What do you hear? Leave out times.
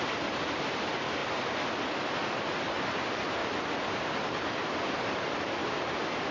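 Fast mountain river rushing over rocks.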